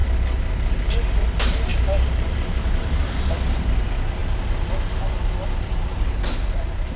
an strassenabaustelle mittags, bauarbeiten, stimmen, verkehr und das heranfahren eines lkw's
soundmap nrw - social ambiences - sound in public spaces - in & outdoor nearfield recordings
mainzerstrasse-ubierring, 2 September, 17:31